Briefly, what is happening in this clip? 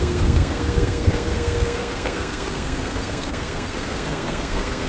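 Heavy rain falling on a car's roof and glass, heard from inside the car.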